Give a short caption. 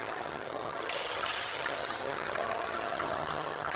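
Table tennis balls clicking sharply off bats and tables in quick, irregular rallies on several tables at once, with a murmur of voices underneath.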